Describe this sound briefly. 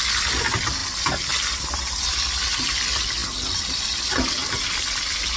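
Marinated split fish (daing na isda) frying in hot oil in a wok: a steady sizzling hiss with scattered sharp pops and spits of oil.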